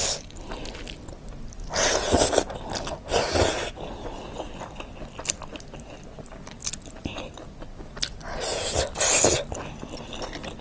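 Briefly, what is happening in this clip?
Close-miked chewing and biting: a person eating buffalo meat curry and rice by hand, with many short mouth clicks and irregular louder bites.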